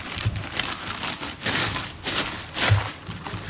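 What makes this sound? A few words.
plastic bag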